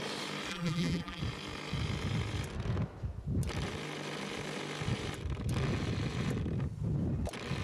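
A motor-driven machine running with a harsh, rattling buzz over a steady low hum. The buzz drops away briefly three times.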